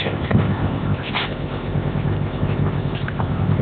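A few faint, brief high chirps over a quiet, steady background hiss.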